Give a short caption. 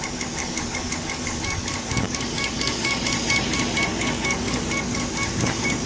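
CO2 laser cutting machine running while it cuts acrylic.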